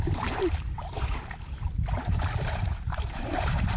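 Bare feet wading and splashing through shallow muddy water, with steady wind noise on the microphone.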